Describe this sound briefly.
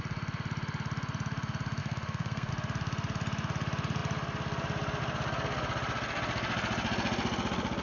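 Small engine of a 7 1/4 in gauge miniature railway locomotive running as the train approaches and passes close by with its wagons.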